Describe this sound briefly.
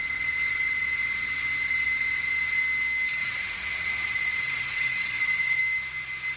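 Large mobile crane's engine running steadily under load while hoisting a section of over 3 tons, a low hum with a steady high-pitched whine over it.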